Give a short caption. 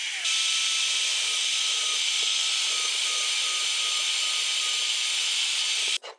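Bench drill press running and boring holes into laminated plywood: a steady high hiss with a faint whine.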